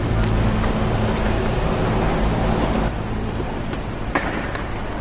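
Steady road-traffic rumble with a low hum, and a single sharp click about four seconds in.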